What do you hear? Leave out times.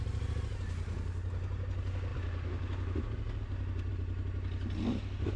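Yamaha Ténéré 700's parallel-twin engine running steadily at low revs while the bike is ridden slowly off-road. It rises briefly in revs a few times.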